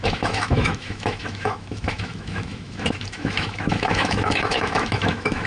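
A metal utensil stirring raw chicken pieces coated in cornflour and seasoning in a glass mixing bowl, with quick irregular clicks and scrapes against the glass.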